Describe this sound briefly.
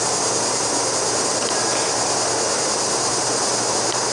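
Steady chorus of crickets chirring in the evening.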